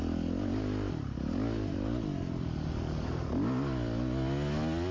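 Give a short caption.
Off-road dirt bike engine being ridden hard on a trail, the revs climbing and dropping over and over with the throttle.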